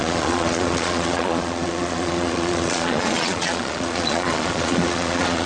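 A Kobelco SK160 excavator's engine runs under load while its bucket tears into the walls of an old wooden house, with timber and debris cracking and crunching. Sharp cracks stand out several times.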